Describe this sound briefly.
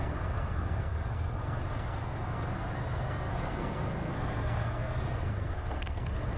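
Steady engine and road noise of a moving vehicle, with a faint engine tone that drifts slowly up and down.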